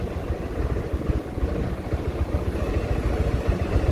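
A vehicle's engine running at a steady pace with a low rumble, driving over a broken, landslide-damaged mountain road.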